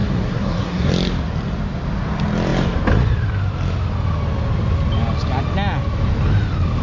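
Honda Gold Wing's flat-six engine idling with a steady low rumble, amid street traffic. A pitched whine drops in pitch about halfway through and holds for a few seconds.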